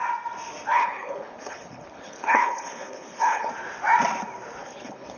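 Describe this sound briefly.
A dog giving short, high-pitched yips, about eight of them in small clusters, with a few sharp knocks between them.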